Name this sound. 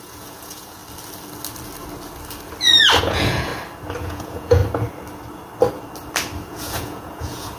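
food press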